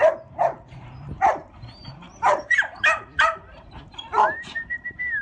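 A dog barking, about nine short barks in uneven quick runs, then a long high whine that rises and holds steady near the end.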